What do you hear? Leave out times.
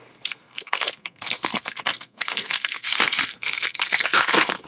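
Plastic baseball card pack wrappers being torn open and crinkled by hand in irregular bursts, with short pauses between.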